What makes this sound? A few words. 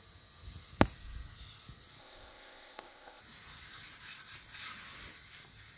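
cloth rubbing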